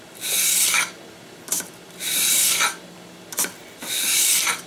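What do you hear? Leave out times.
The steel blade of a Craftool leather splitter is stroked flat across 320-grit wet/dry sandpaper on a granite block to sharpen its edge.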